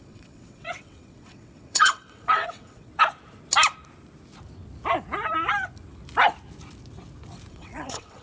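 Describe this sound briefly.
Pug barking and yipping in short, irregular bursts.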